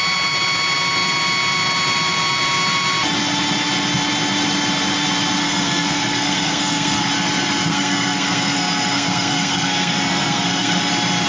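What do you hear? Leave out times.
Black+Decker cordless drill running steadily with a small 2 mm bit, drilling holes through sheet metal.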